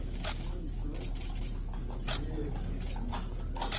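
Indistinct murmur of background voices over a steady low hum, with a few sharp clicks scattered through it.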